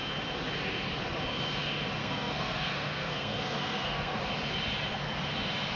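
Boeing 777 twin turbofan engines at taxi power: a steady rumble with a high, even whine.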